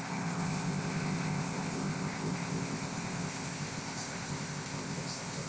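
Vehicle engine and road noise heard from inside the cab while driving, a steady low drone.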